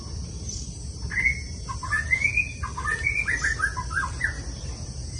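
Caged budgerigars chirping: a quick run of short rising and falling chirps from about one and a half seconds in to about four and a half seconds in, over a steady low background rumble.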